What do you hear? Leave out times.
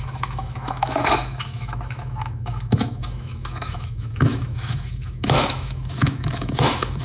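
Hands working a wooden Japanese puzzle box: its panels sliding and knocking, giving irregular sharp wooden clicks and taps with faint rubbing between them, over a steady low hum.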